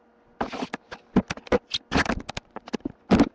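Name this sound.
camera handling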